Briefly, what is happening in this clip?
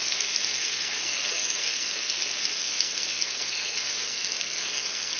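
Two thick pork chops sizzling in butter in an Instant Pot's stainless inner pot on the sauté setting: a steady frying hiss.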